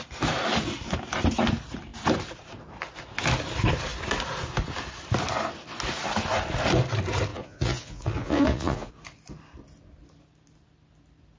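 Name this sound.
packaging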